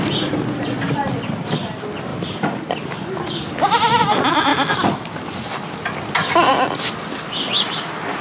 Gut Adolfshof, Hämelerwald - Zicklein
Junge Ziegen gleich nach der Fütterung.
Sony-D100, int. Mic.
17 April 2022, ~17:00